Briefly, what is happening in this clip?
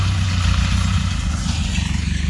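John Deere 2250 diesel tractor running steadily under load as it mows alfalfa with a rear-mounted mower. It grows gradually fainter as it drives away.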